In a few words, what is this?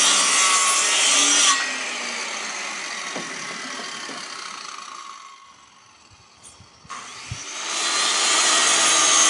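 circular saw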